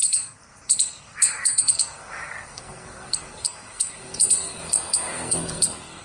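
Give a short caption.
Palm squirrels chirping.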